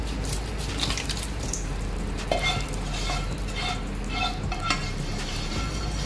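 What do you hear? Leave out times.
Spatula stirring curd rice in a stainless steel bowl, with scattered metal-on-metal clinks and knocks against the bowl.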